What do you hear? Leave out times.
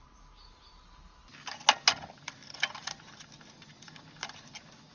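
Hand ratchet wrench clicking in quick runs as bolts are tightened, with a few single knocks between the runs.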